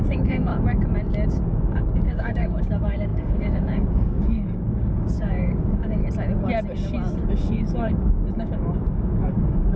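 Road and engine noise inside a moving car's cabin: a steady low rumble that runs under the conversation.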